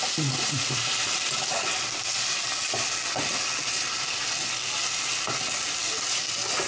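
Diced tilapia sautéing in a pot with a steady sizzle, stirred with a wooden spoon that knocks and scrapes against the pan a few times. The sizzle dips briefly near the end.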